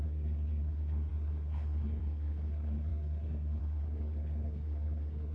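Steady low background hum with no speech, and a faint tick about one and a half seconds in.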